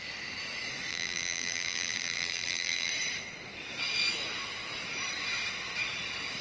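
Stadler FLIRT electric multiple units moving slowly through the station tracks: a continuous rolling noise with high, steady squealing tones over it.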